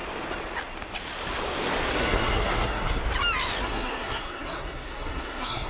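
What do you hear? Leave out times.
Sea surf and wind along a sea wall.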